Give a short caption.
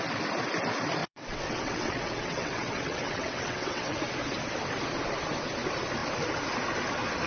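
Shallow rocky stream running over stones, a steady even rush of water.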